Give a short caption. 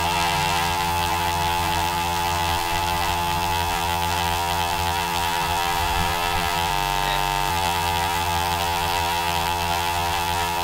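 Steady electrical mains hum in the audio line, holding one unchanging buzz.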